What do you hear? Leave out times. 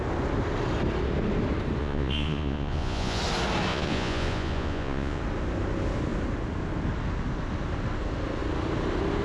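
Car on the move: a steady engine drone over low road rumble, shifting slightly in pitch.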